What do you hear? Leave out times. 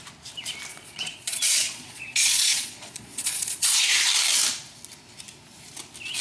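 Hook-and-loop (Velcro) straps on a paramotor cage frame being ripped open: a series of short tearing sounds.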